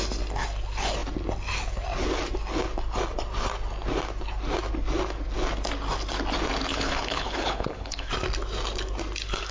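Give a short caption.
Close-miked crunching, biting and chewing of frozen passion-fruit ice, a dense, irregular crackle of ice breaking between the teeth, over a steady low hum.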